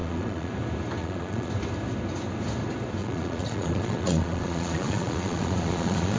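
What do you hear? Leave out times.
Tram running on its rails, heard from on board.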